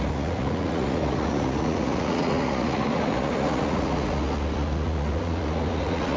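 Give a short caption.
Road traffic on a city street: cars passing, with a continuous traffic hum and changing engine notes.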